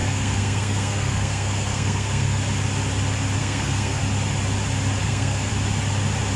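A running fan: a steady low hum with an even hiss over it, unchanging throughout.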